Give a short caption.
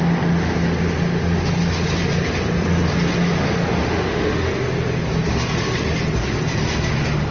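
East Midlands Railway Class 222 Meridian diesel multiple unit moving through the station, its underfloor diesel engines running with a steady low note over the rolling noise of the wheels on the track.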